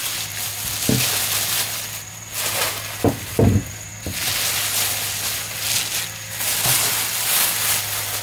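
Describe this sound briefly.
Thin plastic bags rustling and crinkling as groceries are unpacked, in repeated bursts.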